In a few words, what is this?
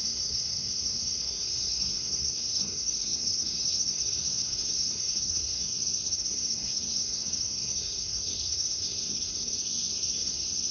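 insects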